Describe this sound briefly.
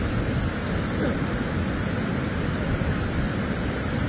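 Muddy floodwater and debris flow rushing through a village: a loud, steady rushing noise of churning water.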